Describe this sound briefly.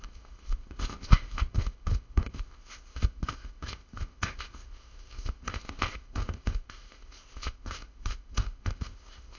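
Tarot deck being shuffled by hand.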